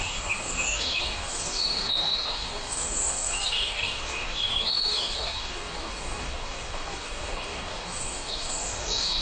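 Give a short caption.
Birds chirping, many short calls coming and going over a steady background hiss.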